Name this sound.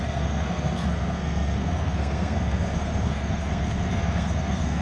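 engine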